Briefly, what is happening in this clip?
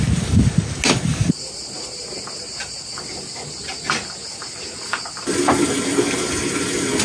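Steel rebar being tied and handled.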